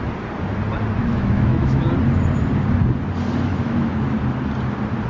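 A motor vehicle's engine running steadily with a low rumble that grows louder about half a second in, over general road-traffic noise.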